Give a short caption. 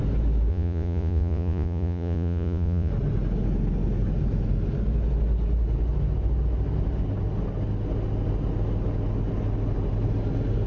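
Semi-truck diesel engine running, heard from inside the cab as the truck drives slowly at low speed.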